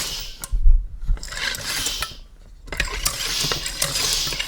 Sound effects > Objects / House appliances
A bicycle air pump inflating a tire. Recorded with a Zoom H1essential.